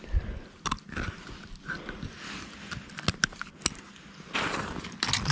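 Close handling noises as a walleye is unhooked with pliers: a scatter of sharp metal clicks and rustles, with two short hissing bursts near the end.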